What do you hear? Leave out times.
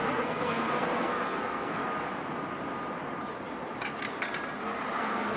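Steady urban background noise of the traffic or machinery kind.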